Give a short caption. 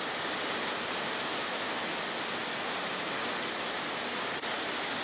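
Torrential rain pouring down in a steady, loud hiss, with two brief blips.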